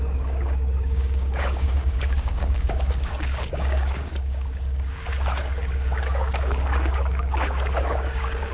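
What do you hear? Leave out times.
Water splashing and lapping as green iguanas swim, with irregular small splashes over a steady low rumble.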